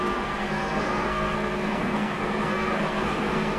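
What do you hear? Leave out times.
JR Kyushu 811 series electric train running: steady rolling noise with a motor and gear whine.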